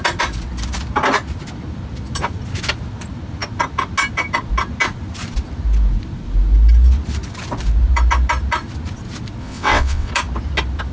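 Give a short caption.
Scattered clicks, taps and short rattling runs.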